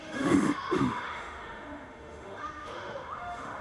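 Children calling and shouting to each other across an open football pitch, with two louder calls close together about half a second in.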